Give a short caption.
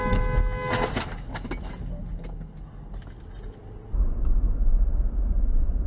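Tyre and road noise inside a moving car.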